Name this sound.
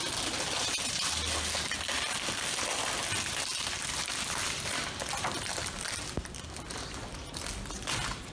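plastic wrapper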